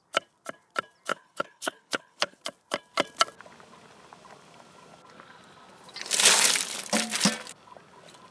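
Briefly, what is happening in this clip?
Food preparation sounds: handling and liquid noises.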